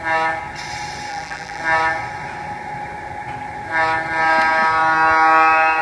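A large-scale garden railway model locomotive's sound system sounding its horn: two short toots, then a long steady blast starting a little past halfway.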